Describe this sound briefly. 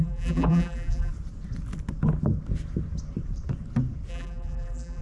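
A handful of irregular knocks and taps.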